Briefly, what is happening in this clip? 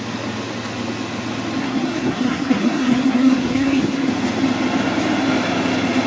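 A train approaching on the railway line.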